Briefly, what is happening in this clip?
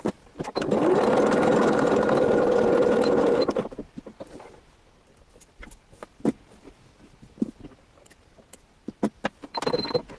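Electric domestic sewing machine stitching through patchwork fabric.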